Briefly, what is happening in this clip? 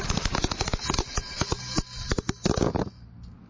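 Sportbike engine running hard at high speed with wind rush, its pitch wavering.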